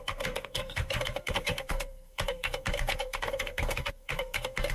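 A rapid run of sharp clicks, several a second, over a faint steady tone. It starts and stops abruptly, with short breaks about two seconds and about four seconds in.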